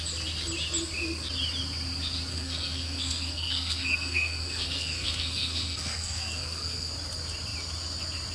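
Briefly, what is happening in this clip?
Forest ambience.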